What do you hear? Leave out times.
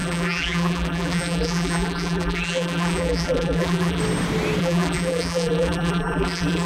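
A dove cooing a long series of low notes that alternate between two pitches. Short high bird chirps sound throughout, over a steady low hum of traffic.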